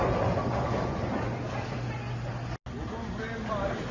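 Bowling alley din: a steady low rumble of balls rolling on the lanes and the pin machinery, with people talking over it. The sound drops out for an instant about three-quarters of the way through.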